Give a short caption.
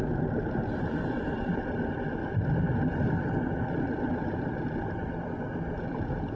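Underwater sound of a scuba diver breathing through a regulator.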